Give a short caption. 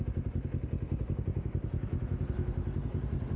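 Kawasaki Ninja 250R's parallel-twin engine idling with a steady pulsing exhaust note while the bike is stopped.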